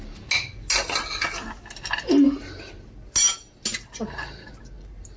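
Kitchen utensils and dishes clinking as almonds are set on kheer in a serving dish: a handful of separate sharp clinks and knocks, the loudest a ringing clink about three and a half seconds in.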